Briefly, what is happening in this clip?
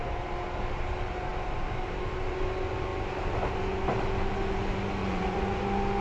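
Seibu 2000 series electric train running, heard from inside the car: a loud traction-motor whine of several tones rising slowly in pitch as the train gathers speed, over a steady rumble of wheels on rail.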